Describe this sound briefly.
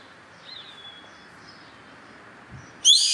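Yellow-headed caracara calling.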